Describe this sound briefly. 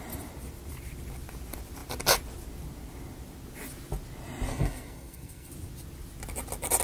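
Small laser-cut plywood parts being handled and fitted together.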